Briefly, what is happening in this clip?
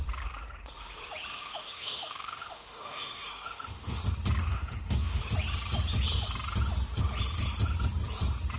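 Tropical rainforest ambience: frogs croaking over a steady high insect buzz.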